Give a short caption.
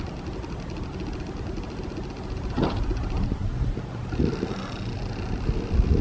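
Low steady rumble inside a steel locomotive body, broken by a few scattered knocks from movement in the cab.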